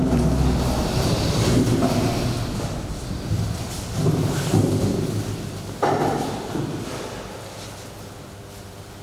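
Sheets of paper being handled and shuffled on a wooden table, with irregular rustles and knocks and one sharper thud about six seconds in; the handling noise fades toward the end.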